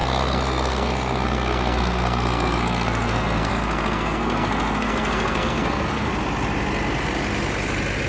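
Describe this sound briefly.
Diesel engine of a farm tractor working under heavy load as it hauls a fully loaded sugarcane trolley past.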